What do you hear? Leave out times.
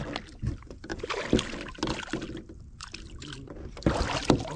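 A hooked crappie splashing at the surface and water sloshing as it is grabbed by hand beside the boat and lifted out, with a few sharp knocks among the splashes.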